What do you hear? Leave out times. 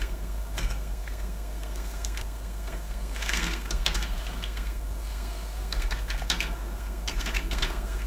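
Computer keyboard typing in irregular runs of keystrokes, with a steady low hum underneath.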